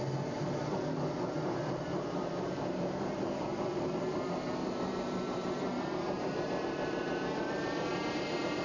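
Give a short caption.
Test stand running an NR-22 fuel pump from a MiG-21 engine during its adjustment and acceptance test. A steady mechanical hum with several whining tones grows gradually louder.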